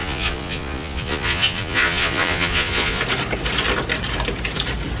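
Close-miked chewing of a sub sandwich: a steady run of small wet clicks and crackles from the mouth.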